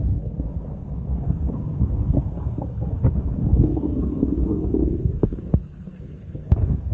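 Muffled low rumbling of pond water heard through a submerged camera, with a few sharp clicks near the end.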